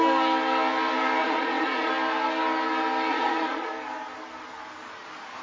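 A train horn sounding one long blast of several tones at once, starting abruptly and fading out about three and a half seconds in.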